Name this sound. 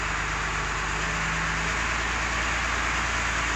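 tractor engine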